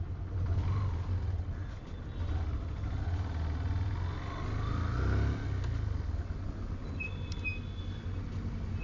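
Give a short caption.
Yamaha single-cylinder motorcycle engine running as the bike pulls away and rides on, with the revs rising several times as it accelerates through the gears.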